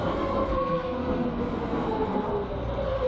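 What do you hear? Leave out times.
GVB line 51 light-rail tram rolling in and braking to a stop, its electric drive humming low.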